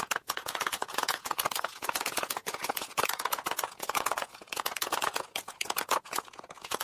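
Handheld single-hole punch snapping through construction paper many times in quick, irregular succession.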